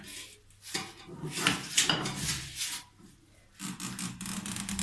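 Irregular rubbing and scraping as hands work at a bidet's water inlet fittings and flexible hose connections. It comes in two stretches with a short lull about three seconds in.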